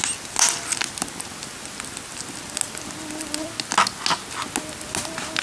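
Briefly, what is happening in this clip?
Wood campfire crackling with scattered sharp pops.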